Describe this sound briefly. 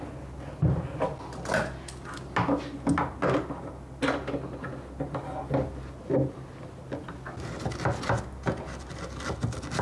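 Clamps being fitted around the edge of a cello body and screwed tight to glue the top back onto the ribs: irregular clicks, knocks and small rattles of the clamp parts against the wooden instrument.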